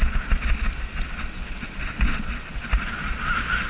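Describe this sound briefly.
Wind buffeting a GoPro action camera's microphone during a fast downhill ride over a dirt trail, a gusty low rumble with a steady scatter of rattles and clicks from the rough ground.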